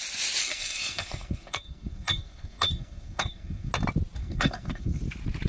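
A series of six sharp strikes, about one every half second, each with a brief metallic ring, after a short rush of hiss at the start.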